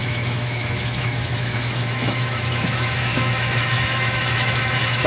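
Steady hiss of food cooking on a stove, with a constant low hum underneath. A brief louder sound cuts in near the end.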